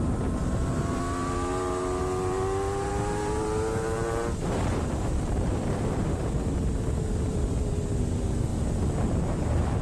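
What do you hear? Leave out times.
Aprilia RSV4's V4 engine accelerating hard on track, its pitch climbing in three pulls, over heavy wind rush on the microphone.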